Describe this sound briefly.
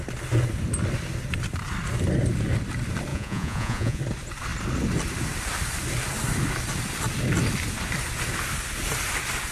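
Wind rushing over the camera microphone and Völkl skis scraping over wet spring snow during a continuous downhill run, the noise rising and falling in level as the skier turns.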